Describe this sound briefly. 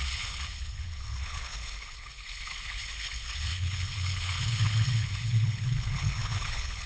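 Skis hissing and scraping over packed snow on a downhill run, heard from a GoPro on a ski pole.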